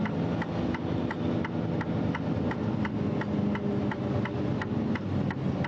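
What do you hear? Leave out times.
Mercedes-Benz Actros SLT heavy tractor unit's diesel engine running while driving slowly, heard from inside the cab.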